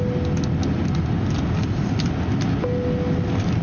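Cabin noise inside an Airbus A350-900 rolling slowly on the ground: a steady low rumble, with scattered light clicks and a faint steady hum that comes in twice for about a second each.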